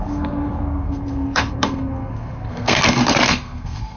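A deck of tarot cards being shuffled: a couple of light card clicks, then a short, loud burst of rapid shuffling about three seconds in.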